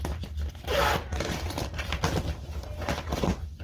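Paper and plastic folders rustling and crinkling as a binder's contents are handled and sorted, with the loudest rustle about a second in and a sharp click a little before the end.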